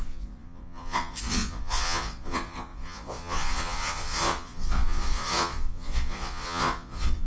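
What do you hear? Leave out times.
Hockey card pack wrappers being torn open and crinkled, with cards handled and shuffled: irregular rustling and crackling with sharp little clicks, coming and going in short spells.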